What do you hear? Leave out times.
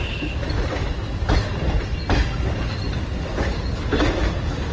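Indian Railways express passenger coach running, heard from its open door: a steady rumble of the wheels on the track with irregular clacks as they pass over rail joints.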